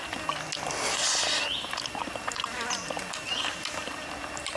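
Close-up eating sounds: a man chewing grilled chicken, with scattered sharp wet clicks and smacks. There is one breathy rush of air about a second in, like blowing on or sucking in over hot, spicy food.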